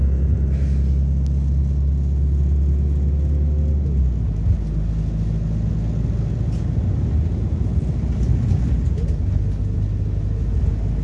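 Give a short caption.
Diesel engine and road rumble of a MAZ-226 midibus under way, heard from inside the passenger cabin. The engine note climbs slowly as the bus pulls.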